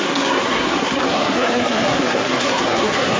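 Ride-on miniature railway train running along the track, heard from a passenger car behind the model BR class 31 locomotive. There is a steady rumble with scattered light clicks from the wheels on the rails.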